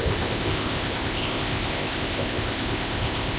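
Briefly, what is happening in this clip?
Steady, even rushing noise, with a few faint short high notes above it.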